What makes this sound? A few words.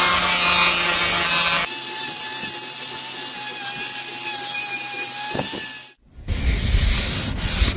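sandpaper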